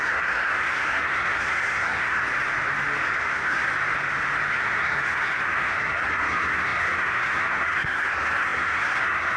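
A large flock of crows calling overhead: a continuous dense chorus of many overlapping caws.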